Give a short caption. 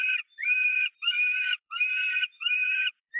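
Peregrine falcon chicks begging for food: a longer, slightly rising call.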